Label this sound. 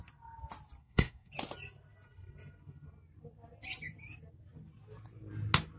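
hammer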